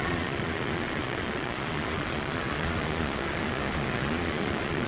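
Surf breaking along a sandy beach, heard from above as a steady, even wash of noise.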